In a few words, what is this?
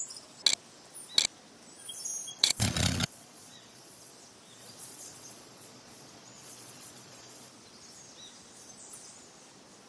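birds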